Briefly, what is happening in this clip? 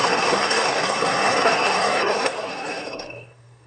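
Sheldon Model NA metal lathe running free with no cut.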